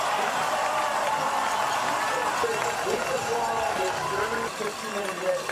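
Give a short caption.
Crowd of spectators in the stands cheering in a steady roar.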